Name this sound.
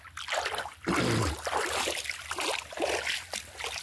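water splashing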